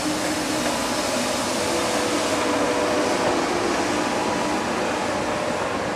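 Passenger train rolling along the track, heard from on board: a steady rush of wheel and rail noise with faint tones through it.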